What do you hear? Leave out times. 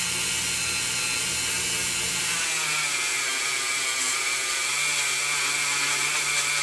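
Handheld rotary tool running steadily with a polishing wheel, buffing a zinc-plated diecast car body: a constant motor whine.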